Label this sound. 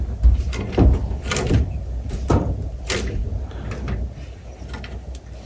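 gas connector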